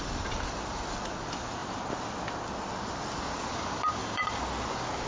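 A few sharp clinks with a short ring, a cluster about three and a half seconds in and one more near the end, as shellfish are handled on a charcoal grill.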